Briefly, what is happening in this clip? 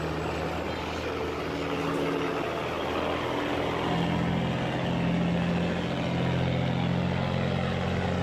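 Boat engines running as a loaded sand barge is pushed through a river sluice gate, over the rush of churning water.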